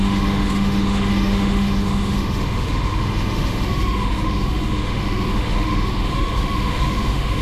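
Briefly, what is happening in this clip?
Mosquito helicopter's turbine engine and rotor running steadily.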